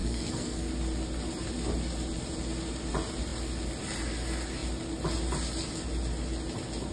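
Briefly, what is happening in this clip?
Eggs sizzling faintly in a frying pan.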